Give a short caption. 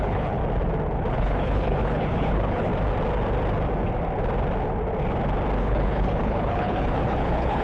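Go-kart running at speed around a track, heard from on board: a loud, continuous engine noise whose pitch rises and falls as the kart speeds up and slows.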